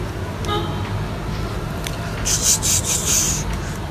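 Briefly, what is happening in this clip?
Rustling, scraping handling noise as a small cosmetic container is unwrapped and opened.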